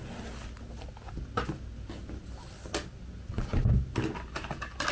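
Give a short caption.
Small handling sounds: rustles and clicks of a hardcover journal being handled.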